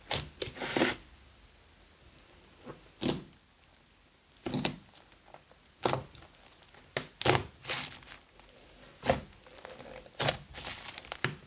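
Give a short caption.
Hands squishing and kneading a thick mass of slime, giving irregular sharp pops and crackles.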